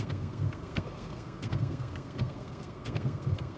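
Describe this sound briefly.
Low car-engine rumble that swells and eases in patches, heard from inside a vehicle, with scattered light ticks over it.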